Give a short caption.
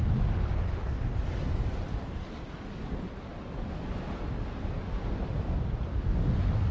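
Wind buffeting the microphone over the rush of breaking waves and foaming wake around a small sailing yacht in rough open sea.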